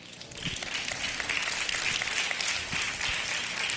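Congregation applauding, swelling up from about half a second in and then holding steady.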